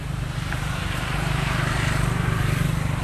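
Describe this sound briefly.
A motor vehicle passing by.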